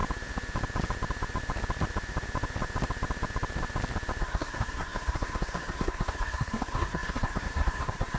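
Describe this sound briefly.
Steady static hiss with a fine, continuous crackle and a faint high whine: electrical noise in the recording, with no other sound over it.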